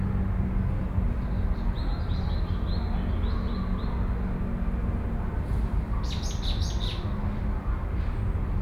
Sitting in the park, Birdsong, Insects sound, Frogs sound, Aircraft flying through
Binaural recordings